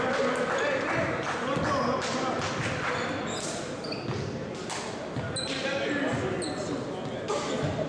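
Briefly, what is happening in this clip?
Men's volleyball being played in an echoing gymnasium: sharp ball hits and thuds, with players calling and shouting.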